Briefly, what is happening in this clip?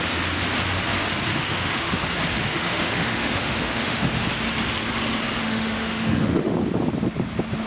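Steady wet hiss of rain and tyres on a flooded road, with a bus engine running low underneath.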